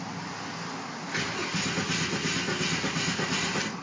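Ford XF Falcon ute's 4.1-litre six-cylinder being cranked by the starter motor on a cold start, a rapid pulsing churn that starts suddenly about a second in and stops after about two and a half seconds. The Weber downdraft carburettor's automatic choke is disconnected, so the engine is hard to start cold. Heard from inside the cab.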